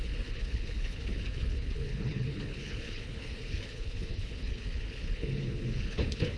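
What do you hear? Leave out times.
Fishing boat's engine rumbling steadily, with water splashing and hissing along the hull and wind buffeting the microphone.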